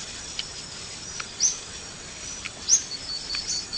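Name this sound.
insects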